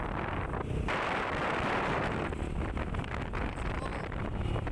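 Wind buffeting the microphone of a camera riding on a moving vehicle, over a steady low rumble from the vehicle; the wind noise grows stronger about a second in.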